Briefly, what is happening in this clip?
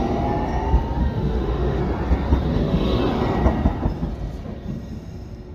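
Articulated electric tram passing close by.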